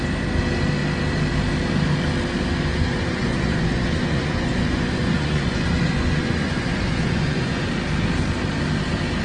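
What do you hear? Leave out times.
Steady hum of aquarium pump and aeration equipment: a low rumble with a few constant tones over it, unchanging throughout.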